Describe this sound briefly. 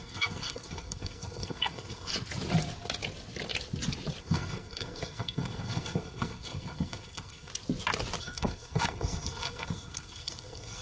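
Ferrets eating a whole raw pigeon: irregular crunching, clicking and tearing as they chew into the carcass.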